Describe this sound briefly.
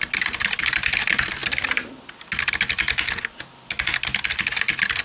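Fast typing on a Keychron K3 low-profile keyboard with optical white (clicky) switches, resting on a bare desk.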